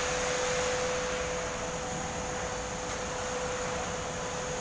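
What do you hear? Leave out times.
Steady room hum and hiss of air conditioning or ventilation.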